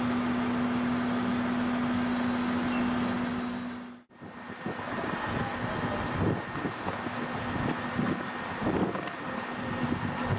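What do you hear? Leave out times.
Electric trains standing at a railway platform.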